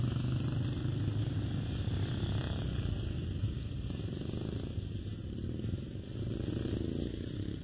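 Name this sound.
lawn mower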